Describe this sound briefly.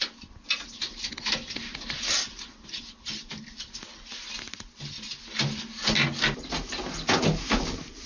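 Split bamboo slats clattering and scraping against each other and the packed-earth floor as they are handled and laid side by side, in irregular bunches of knocks with pauses between.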